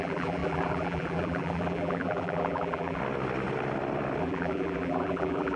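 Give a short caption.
Westland EH101 Merlin HM1 helicopter flying low overhead: its three turboshaft engines and five-blade main rotor run steadily.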